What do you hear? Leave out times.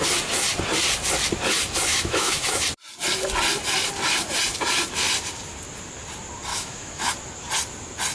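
Cylindrical stone roller rubbed back and forth over a flat grinding stone, crushing vinegar-wetted mustard seeds into paste.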